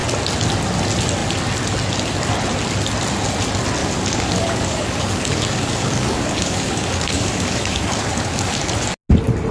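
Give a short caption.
Steady rain falling on shallow floodwater: an even hiss with many small drop ticks.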